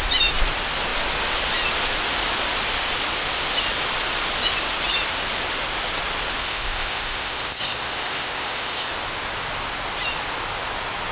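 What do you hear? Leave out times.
Wind blowing steadily and gusting.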